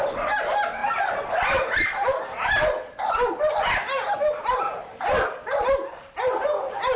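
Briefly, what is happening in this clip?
Several kennelled American Pit Bull Terriers barking and yipping at once, a continuous overlapping chorus with no pause.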